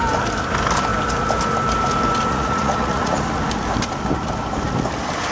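Horse-drawn buggy on the move: the horse's hooves clopping on the sealed road and the wheels of the century-old buggy rolling, with wind buffeting the microphone. A thin steady tone runs through about the first half.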